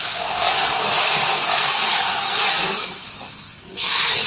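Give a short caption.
Handheld power drill running in two bursts.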